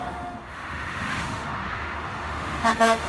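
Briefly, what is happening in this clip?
Highway traffic passing, tyre and engine noise of cars and semi trucks.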